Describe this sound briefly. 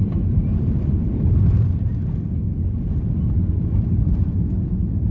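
Loud, steady low rumble in the cabin of a Boeing 737-800 during its landing rollout, the wheels running on the runway and the engines and airflow noise behind them.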